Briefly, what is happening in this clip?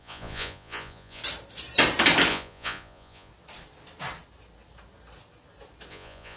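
Scattered knocks, clatter and scraping of tools and wood being handled.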